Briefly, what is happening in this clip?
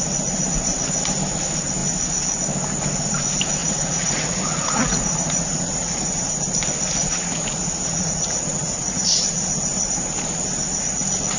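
Steady high-pitched chorus of insects, a constant buzz that does not vary, with a few faint clicks here and there.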